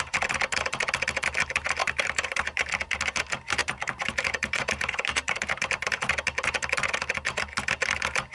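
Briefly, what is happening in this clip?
Fast, continuous typing on a computer keyboard.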